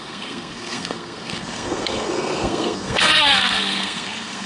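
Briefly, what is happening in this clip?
Baitcasting reel casting and retrieving a chatterbait: a few short whirring runs of the spool that fall in pitch as it slows, with sharp clicks of the reel in between.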